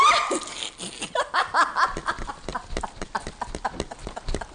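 Women startled by a prank: a short, loud startled cry right at the start, then laughter in short repeated bursts.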